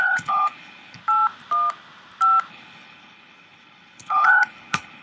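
Softphone keypad dialing tones (DTMF) as a phone number is typed in: short two-tone beeps, one per digit, in quick runs with a pause in the middle. Key clicks come between the beeps, and a sharp click sounds near the end as the call is placed.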